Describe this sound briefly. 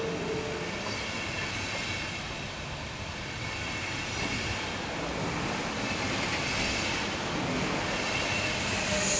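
Deutsche Bahn Intercity passenger coaches rolling past as the train pulls out of the station: steady rumble of steel wheels on the rails, with a few sharp clicks over rail joints and some thin squealing tones from the wheels.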